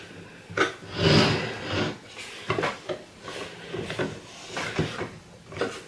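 Hands handling the plastic body of a Stirling sewing machine: scattered light clicks and knocks, with a longer rub of plastic about half a second in.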